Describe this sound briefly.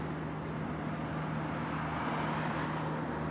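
Heavy diesel truck engines pulling up a steep climb, one truck after another: a steady engine drone that grows louder as the trucks approach.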